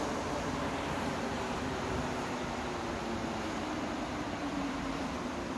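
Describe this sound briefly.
Rubber-tyred Montreal Metro train arriving into the station from the tunnel.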